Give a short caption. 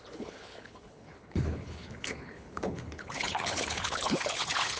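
Knocks and bumps in a small fishing boat.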